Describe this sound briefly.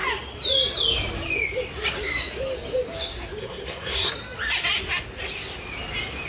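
Several birds calling together.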